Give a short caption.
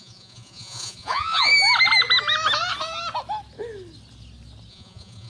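Excited high-pitched shrieks and squeals from children.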